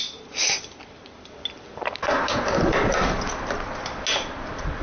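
Clinks and rattling of a steel pulley puller being handled and fitted onto the harmonic balancer of an engine. A few sharp clicks come near the start, then a busier stretch of metal knocks and scraping from about two seconds in.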